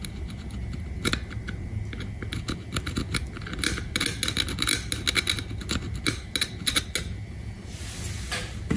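Small flathead screwdriver tip scraping and picking at an LED's pad on an LED bulb's circuit board: a quick irregular run of sharp metal-on-board clicks starting about a second in, densest in the middle. A brief rustle follows near the end as the bulb is handled.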